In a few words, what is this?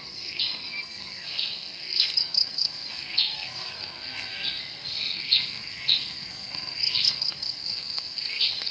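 insects and bird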